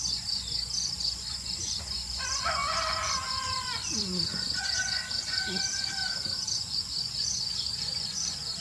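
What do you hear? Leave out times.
Steady, rapid chirring of insects.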